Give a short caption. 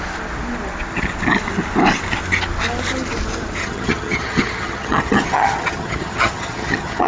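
Small Maltese dogs giving short, scattered yaps as they chase each other in play.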